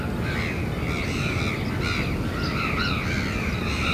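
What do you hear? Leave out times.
Many crows cawing over and over, their harsh calls overlapping, above a steady low rumble of the city.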